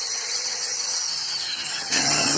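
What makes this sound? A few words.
angle grinder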